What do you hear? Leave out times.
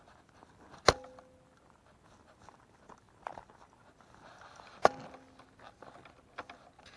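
Fishing line being retrieved by hand along a rod, with faint ticks and rubbing.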